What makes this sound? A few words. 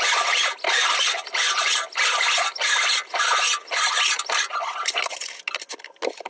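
pressure washer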